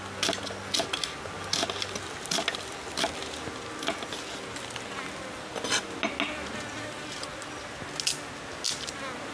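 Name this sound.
knife chopping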